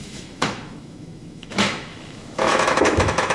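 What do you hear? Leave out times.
Handling of a desk telephone handset.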